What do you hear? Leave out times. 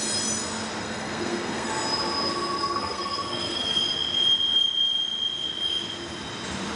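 Freight train rolling by with its wheels squealing in several high, sustained tones over a steady rumble.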